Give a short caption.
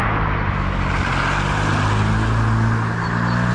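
A motor vehicle drives past on the road.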